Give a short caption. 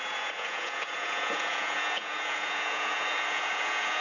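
Electric hand mixer whipping egg whites in a ceramic bowl.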